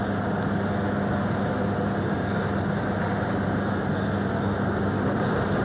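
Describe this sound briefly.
Mercedes-Benz Citaro city bus running at low speed as it pulls in.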